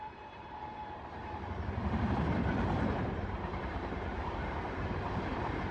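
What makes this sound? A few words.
train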